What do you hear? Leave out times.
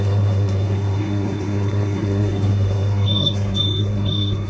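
Tractor engine running steadily under load while pulling and driving a Welger round baler, heard from inside the cab, with a whine that comes and goes.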